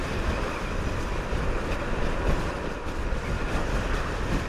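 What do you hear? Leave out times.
Steady rush of wind over the microphone and tyre noise from a Zero SR/F electric motorcycle ridden at about 40 to 55 mph, with no engine note because the bike is electric.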